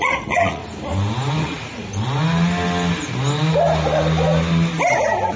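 Dogs barking: a couple of sharp barks near the start and another near the end, with three long, low drawn-out calls in between, each rising at first and then held.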